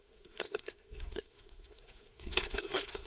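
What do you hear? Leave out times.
Sparrows pecking and rummaging in sunflower seeds in a plastic-bottle feeder: irregular clusters of sharp clicks and rustling of seeds and husks against the plastic, with wing flutters as birds come and go.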